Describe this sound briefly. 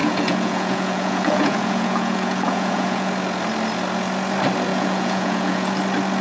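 L&T Case backhoe loader's diesel engine running at a steady hum while the backhoe arm works, with a few scattered sharp knocks and clanks over the top.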